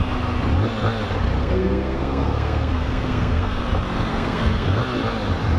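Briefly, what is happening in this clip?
Small single-cylinder Honda motorcycle engines revving up and down while riding, their pitch rising and falling repeatedly, with wind rushing over the microphone.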